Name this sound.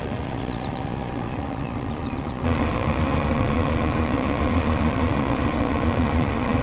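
vehicle engine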